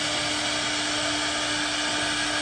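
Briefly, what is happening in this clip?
CNC wood router's spindle running steadily as it cuts wood, a constant whine over a high hiss.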